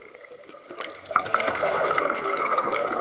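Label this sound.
diver bubbles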